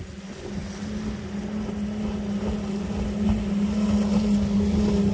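Five outboard engines on a fast center-console powerboat running at speed, a steady drone that grows louder as the boat draws near.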